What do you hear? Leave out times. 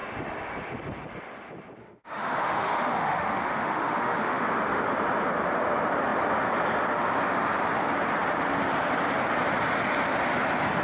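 Boeing 747-400 on final approach, its four jet engines growing louder as it comes closer.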